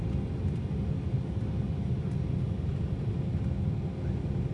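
Cabin noise of an Embraer 190 climbing after take-off: its GE CF34-10E turbofan engines and the airflow make a steady, deep noise, with a faint steady hum above it.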